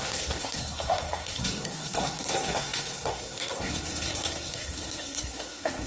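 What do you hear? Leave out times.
Crushed garlic, sliced onion, green chilli and curry leaves sizzling in hot oil with mustard seeds in an aluminium pot, with a spatula stirring and scraping through them in many quick clicks.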